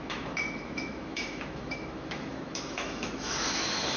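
Flair bartender's bottle clinking against a metal shaker tin in quick taps, about three a second, several of them leaving a short metallic ring. A louder rushing noise comes in about three and a half seconds in.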